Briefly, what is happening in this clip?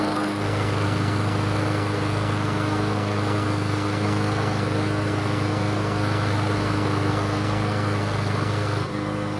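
Yard Machines push mower's small four-stroke engine running slowly just after starting.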